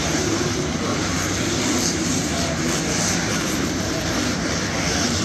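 Several 250cc four-stroke supercross motorcycles running on the track at once, their engines blending into a steady, loud drone.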